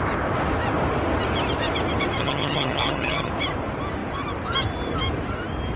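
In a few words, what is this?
birds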